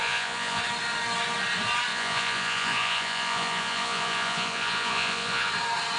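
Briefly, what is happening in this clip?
AEG HX6 7.2 V lithium-battery handheld vacuum switched on.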